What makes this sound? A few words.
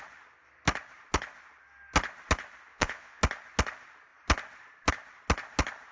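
rifle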